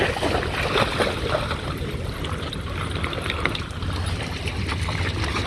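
Shallow seawater sloshing and trickling over pebbles as dogs wade through it, with many small splashes scattered through a steady wash.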